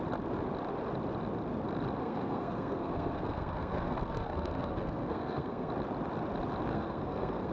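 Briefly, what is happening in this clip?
Steady rush of wind on the camera's microphone, mixed with tyre and road noise, from a road bicycle descending fast.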